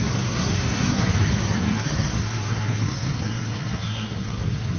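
Steady outdoor background noise: a low rumble under an even hiss, with a faint short high chirp about four seconds in.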